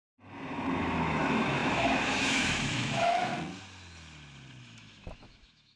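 A car driving by: engine and tyre noise swells to a peak through the middle, then the engine's pitch falls as it fades away, with a short click near the end.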